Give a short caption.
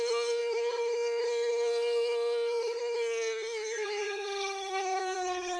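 Sentry 3V8 tornado siren, installed in the early 1970s, sounding its Alert signal: one loud steady tone.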